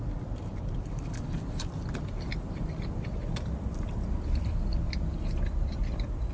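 A man chewing a mouthful of pizza, with many small crunches and clicks from the crust, over a low steady hum.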